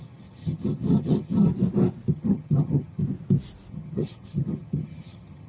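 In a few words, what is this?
pen on paper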